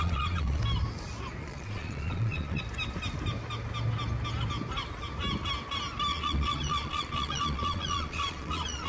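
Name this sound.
bird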